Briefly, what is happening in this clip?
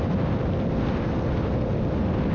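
Motorcycle on the move.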